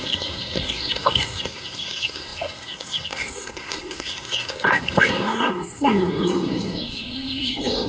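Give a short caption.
Chickens clucking, with many short high chirps and a few scattered clicks.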